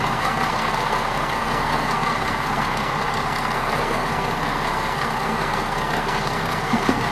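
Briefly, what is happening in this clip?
Steady steam hiss from a standing German steam locomotive as it is slowly turned on a turntable, with a few faint knocks along the way.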